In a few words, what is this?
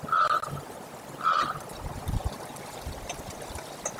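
raven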